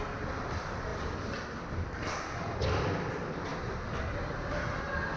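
Youth ice hockey game in a rink: a steady wash of rink noise with two sharp knocks of play on the ice, the louder about two and a half seconds in.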